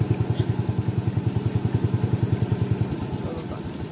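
Small boat's engine chugging with a rapid, even beat, then slowing and dying away about three seconds in as it is throttled back or cut.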